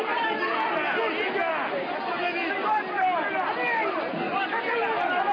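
A crowd of many voices talking and shouting over one another, with no single voice standing out.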